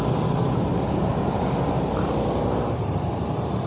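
Motorcycle running steadily on the move: an even engine drone mixed with wind and road noise.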